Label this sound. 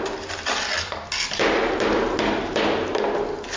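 hammer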